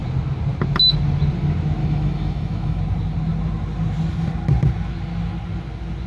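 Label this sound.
autopilot controller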